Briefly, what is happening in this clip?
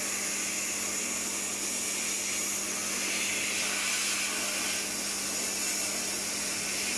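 Sandblast cabinet's blast gun hissing steadily as compressed air drives abrasive against a metal part, stripping off its paint and rust, with a steady low hum underneath.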